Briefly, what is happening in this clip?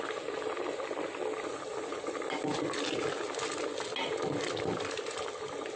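Liquid bubbling at a simmer in an aluminium pot.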